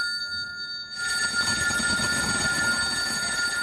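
Telephone ringing: the tail of one ring, a pause of about a second, then a second ring that stops abruptly as the handset is picked up at the end.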